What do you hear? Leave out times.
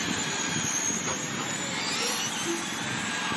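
Electric RC dirt oval race cars (Mudboss class) running laps, their motors giving a high, steady whine over a wash of noise.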